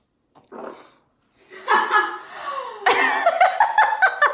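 A woman laughing hard, building from about two seconds in into a string of quick, evenly spaced laughs.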